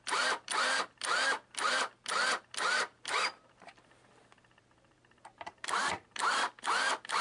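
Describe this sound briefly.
Power drill driving screws into a wooden speaker cabinet in short pulses of the trigger.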